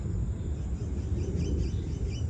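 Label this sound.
insect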